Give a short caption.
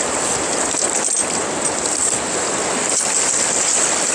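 Shallow ocean surf washing steadily, with irregular small splashes and sloshes as hands rinse freshly dug razor clams in the water, picked up close by a body-worn wireless microphone.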